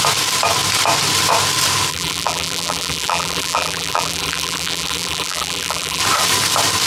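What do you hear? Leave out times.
Rice and egg frying in a nonstick pan, sizzling, with a wooden spoon clicking against the pan as it is stirred.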